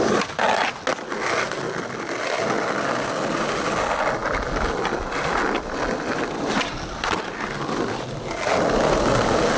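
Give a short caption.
Skateboard wheels rolling over concrete, a steady rough rumble.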